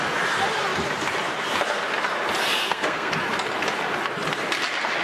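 Ice hockey in play heard from the arena: a steady crowd and arena noise, with skates scraping the ice and sharp clicks of sticks and puck, and a brief scraping hiss about two and a half seconds in.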